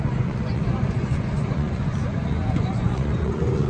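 Go-kart engines running, heard as a steady low rumble, with faint voices over it.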